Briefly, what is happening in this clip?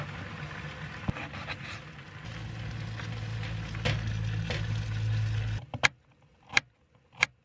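Cooking at a small gas stove.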